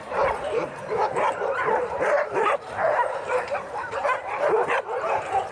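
Many sled dogs barking and yipping at once, a dense overlapping chorus of high, rising and falling calls.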